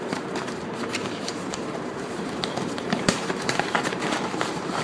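A paper envelope being handled and pulled open by hand: paper rustling and crinkling, with many small crisp crackles and one sharper snap a little past three seconds in.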